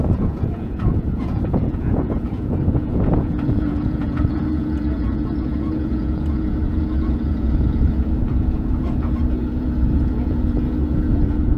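Open-air parking-lot tram under way: a continuous low rumble of its motor and wheels, joined about three and a half seconds in by a steady hum.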